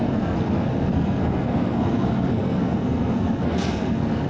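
Talbot railcar T44 running along the track, heard from inside its cab: a steady low rumble of the moving railcar. A brief sharper noise cuts in about four seconds in.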